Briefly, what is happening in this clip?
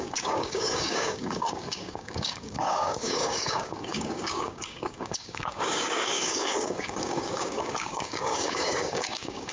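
Close-miked ASMR eating sounds: wet chewing and mouth noises as a man eats a saucy stewed chicken leg, with the meat being pulled apart in gloved hands. The sound is a dense, irregular run of wet clicks and smacks with no pauses.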